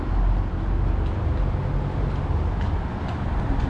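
Road traffic on a busy city street: a steady rumble of passing cars' engines and tyres.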